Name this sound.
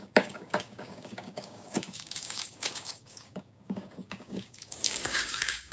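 handling noise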